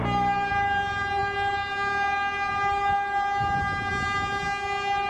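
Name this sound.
train horn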